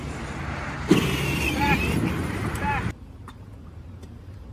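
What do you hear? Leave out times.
Battery-powered Power Wheels Corvette ride-on toy driving over an asphalt driveway: a steady rumble of its hard plastic wheels rolling.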